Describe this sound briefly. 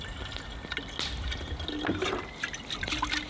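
Water poured from a large plastic bottle into a glass carafe, trickling and splashing.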